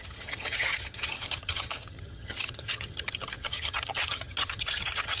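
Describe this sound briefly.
Plastic instant-ramen seasoning packets crinkling and tearing as they are opened and shaken out over the pot, a run of many small crackles.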